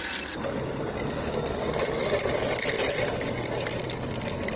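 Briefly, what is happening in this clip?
A battery-powered 16mm scale model locomotive running on the track, its gearhead motor and crossed helical gears whirring, with the wheels of its train of small wagons clicking and rattling along the rails.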